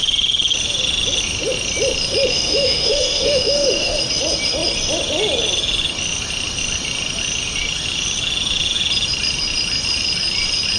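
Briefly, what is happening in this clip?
Night insects, crickets or bush crickets, chirping in repeated swelling trills.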